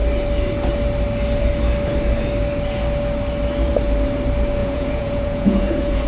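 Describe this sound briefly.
Steady electrical hum: a constant mid-pitched tone with a fainter high whine above it over a low rumble, broken by a few faint soft clicks.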